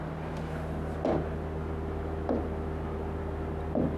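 Three short knocks, about one and a quarter seconds apart, of taps on a large touchscreen whiteboard while a pen tool is picked and drawing begins. A steady low hum runs underneath.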